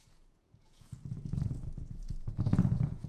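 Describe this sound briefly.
Gloved fingers pressing tart dough into a fluted metal tart pan, with faint soft taps.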